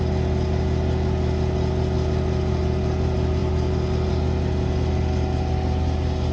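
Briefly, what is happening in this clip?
Ditch Witch FX30 vacuum excavator's Kubota D1105 three-cylinder diesel engine idling steadily.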